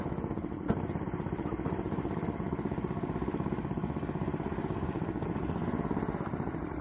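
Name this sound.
boat engine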